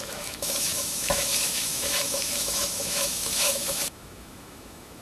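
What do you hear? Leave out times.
Spatula stirring and scraping egg and shredded cabbage around a nonstick frying pan, with tapping strokes and light sizzling as the egg scrambles.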